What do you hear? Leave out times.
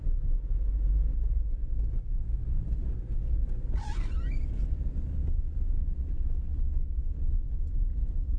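Four-wheel-drive vehicle's engine pulling steadily in third gear, low range, heard from inside the cab on a rough track: a deep, even rumble.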